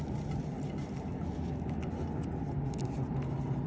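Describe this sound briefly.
Block of gym chalk being crushed and crumbled by hand in a ceramic bowl: scattered sharp crunches and cracks with scraping of the powder, over a steady low hum.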